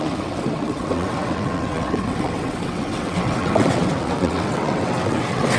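Truck engine running with a low steady hum, with scattered knocks and rattles from the vehicle on rough ground. The sharpest clacks come about three and a half and five and a half seconds in.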